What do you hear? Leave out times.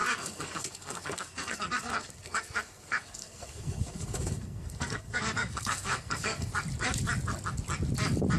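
A flock of Indian Runner ducks quacking over and over in short overlapping calls, with water splashing as they bathe in a shallow plastic pool.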